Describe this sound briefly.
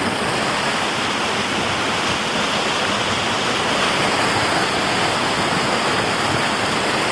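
A small waterfall and fast creek tumbling over rocks: a steady, even rush of water.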